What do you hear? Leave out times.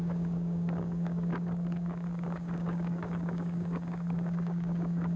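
Electric trolling motor running with a steady, even hum, over a scatter of light ticks.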